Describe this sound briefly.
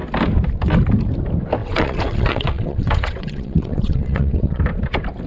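Wind buffeting the microphone on a kayak at sea, a steady low rumble, with many irregular knocks and taps against the kayak.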